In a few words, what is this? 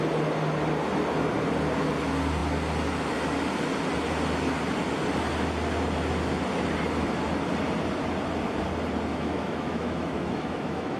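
diesel train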